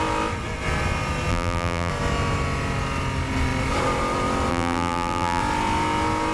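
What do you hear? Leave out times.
Formula 3000 racing car's engine heard onboard at speed, running at about 5,000–6,000 rpm.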